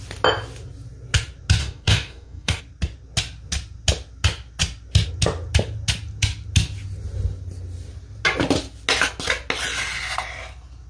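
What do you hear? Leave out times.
Granite pestle pounding in a granite mortar.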